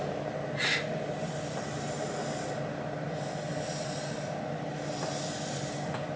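Plastic ouija planchette sliding across the board under the fingertips: soft, intermittent scraping hiss in several short strokes, with one brief sharper scrape about half a second in.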